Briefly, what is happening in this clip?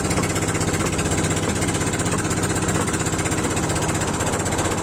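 Engine of a motorised outrigger boat (bangka) running steadily at cruising speed, a loud, fast, even putter that does not change, with water hissing and splashing along the hull.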